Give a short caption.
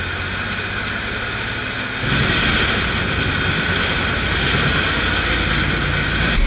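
Bandit Beast 3680 horizontal grinder running steadily as it chips firewood, its note slowly swelling and easing.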